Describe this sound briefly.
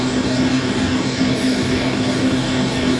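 Paint spray booth's ventilation running steadily: an even rush of moving air with a steady low hum underneath.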